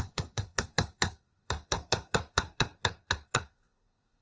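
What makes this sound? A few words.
measuring cup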